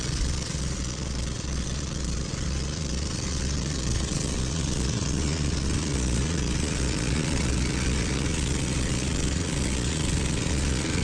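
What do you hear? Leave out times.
An engine running steadily.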